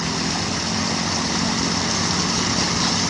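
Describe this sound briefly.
Steady rush of water spilling over a small irrigation-channel weir, with a faint low engine hum underneath.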